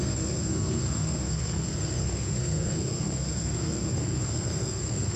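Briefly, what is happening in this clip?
Steady high-pitched buzzing chorus of insects.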